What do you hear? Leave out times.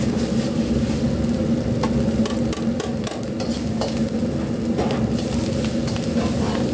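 Egg fried rice stir-fried in a wok over a gas burner: the metal ladle scrapes and clanks against the wok in quick irregular strokes over steady sizzling and a low steady kitchen hum.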